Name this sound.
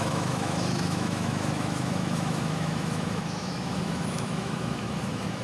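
traffic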